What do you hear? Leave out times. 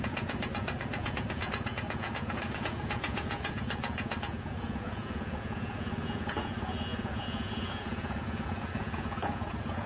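A metal spatula striking a large flat griddle (tawa) in quick, repeated clinks as minced meat is chopped and stirred. Behind it run a steady hum of street traffic with motorcycle engines and the chatter of voices.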